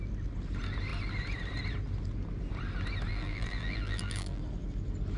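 Large spinning reel (Shimano Beastmaster 10000) being cranked to wind in a hooked fish. It whirs in three spells of one to two seconds, its pitch wavering with the speed of the handle, over a steady low rumble.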